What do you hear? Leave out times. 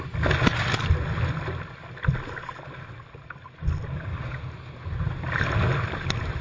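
Whitewater rushing and splashing over a kayak close to the water, with sharp splashes from paddle strokes.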